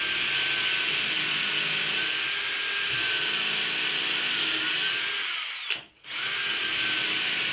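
Cordless drill spinning a Kreg step bit through scrap pine in a Kreg pocket-hole jig: a steady high motor whine. Around five seconds in it winds down and stops for about half a second, then starts again at full speed.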